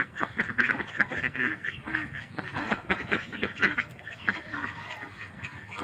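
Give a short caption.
A flock of domestic ducks quacking almost without pause, many calls overlapping.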